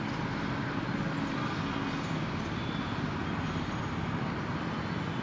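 Steady, unbroken hum of road traffic.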